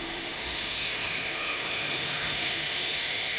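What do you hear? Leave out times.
Power tool running.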